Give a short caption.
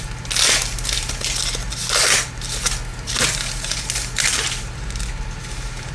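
Foil trading-card pack wrappers being torn open and crinkled by hand, with several short sharp rips.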